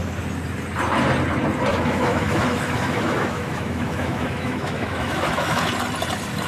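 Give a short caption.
Diesel engine and hydraulics of a SANY crawler excavator working steadily while it loads broken quarry rock into a tipper truck. Several loud spells of rock clattering and scraping as the bucket digs into the pile and dumps stone into the truck's steel body.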